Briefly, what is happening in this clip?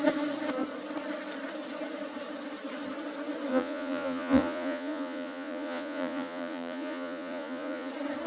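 Many honeybees buzzing close by.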